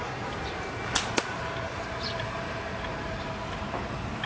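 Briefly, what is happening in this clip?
Sharp slaps and snaps from a martial artist's strikes and kicks while performing a Mizongquan form: six short cracks in three close pairs over a steady outdoor background hiss.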